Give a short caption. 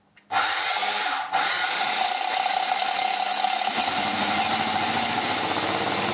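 Electric roller starter spinning the rear wheel of a 1966 Lito ex-cam motocross bike to turn its engine over: a loud steady whine in several long runs with brief stops.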